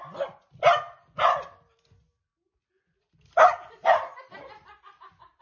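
Dog barking while chasing a laser pointer dot: three barks about half a second apart, a pause, then two more about three and a half seconds in that trail off into softer, quicker yips.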